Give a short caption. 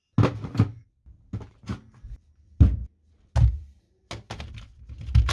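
A string of plastic clicks and knocks from handling a cordless drill and its slide-on battery pack, the pack being taken off and set on a charger.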